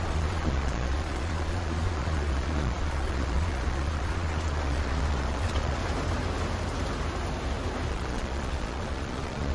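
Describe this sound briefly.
Steady rain falling, with a low rumble of wind buffeting the microphone as the open-sided tram moves.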